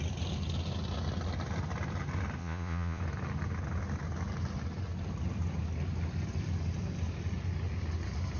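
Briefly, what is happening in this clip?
A car engine running steadily and loudly, with a deep, even low-pitched drone.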